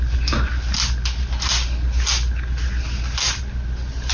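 A brush being raked through thick, coily natural hair: about six short, faint, scratchy swishes, one every half-second to second.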